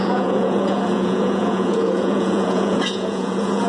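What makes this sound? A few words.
motor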